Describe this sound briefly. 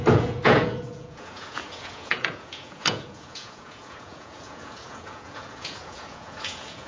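Sharp metal knocks with a short ringing tone.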